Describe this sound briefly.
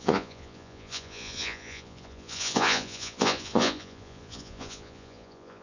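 Aluminium foil crinkling and rustling in short, irregular bursts as food is scraped and pinched up off it.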